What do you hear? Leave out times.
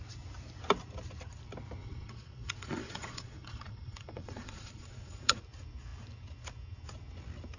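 Scattered sharp clicks and light rattling as a metal pick and the plastic PCV line connector are worked by hand to press and release the line's internal locking tabs, over a steady low hum.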